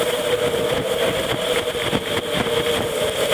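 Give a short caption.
Tornado winds rushing steadily, with blowing rain and dust.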